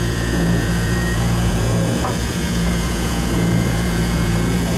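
Steady low drone of a large fishing boat's onboard machinery, humming evenly throughout.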